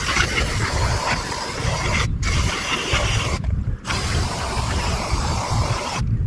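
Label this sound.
aerosol spray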